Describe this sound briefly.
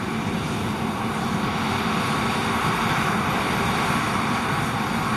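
Claas Lexion 670 Terra Trac combine harvester at work harvesting oats: a steady drone of engine and threshing machinery.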